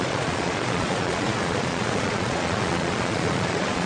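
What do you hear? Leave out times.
River water rushing over a low rock-ledge waterfall and foaming through rapids: a steady, unbroken rush.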